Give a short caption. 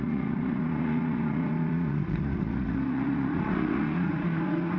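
Race car engine heard from inside the cabin under hard acceleration.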